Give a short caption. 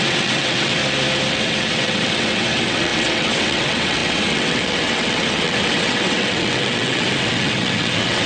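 Cessna 172's piston engine and propeller running steadily in flight, heard from inside the cabin.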